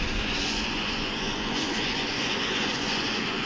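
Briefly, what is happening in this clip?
Airbus EC135 P2+ helicopter running steadily, its twin Pratt & Whitney PW206B turboshaft engines whining over the noise of the turning rotor.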